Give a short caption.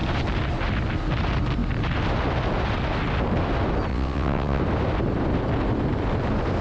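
Steady wind buffeting on the microphone of a motorcycle riding at cruising speed, over a low rumble of engine and road noise.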